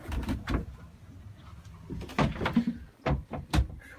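Engine-bay deck hatch on a boat being lifted open: a series of knocks and thumps, loudest about two and a half seconds in and again near the end, with a short creak among them.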